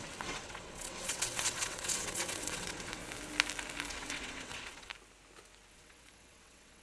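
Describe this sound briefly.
Rice sizzling faintly in a hot cast iron pot.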